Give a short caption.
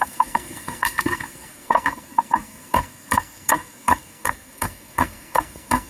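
A series of sharp knocks or strikes, such as a tool hitting wood.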